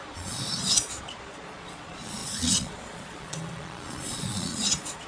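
Knife edge drawn across a small Buck coarse-grit natural Arkansas pocket whetstone in three light stropping strokes, about two seconds apart, each a scraping rasp that swells toward its end, bringing back the keenness of an edge that was only slightly dulled.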